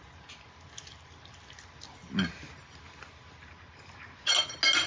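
A metal fork clinking twice against a ceramic dinner plate near the end, after a mostly quiet stretch.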